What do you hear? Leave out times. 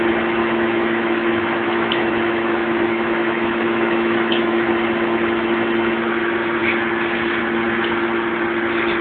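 Steady low hum of two tones over a constant hiss.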